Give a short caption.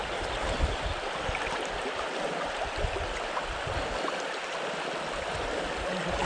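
Shallow river flowing over a stony bed: a steady rush of water, with a few low bumps on the microphone.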